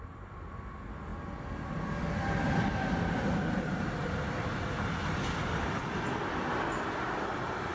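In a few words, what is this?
freight train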